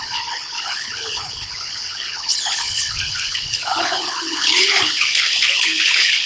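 Footsteps splashing and sloshing through shallow, muddy stream water, louder for a couple of seconds past the middle, over a steady high hiss.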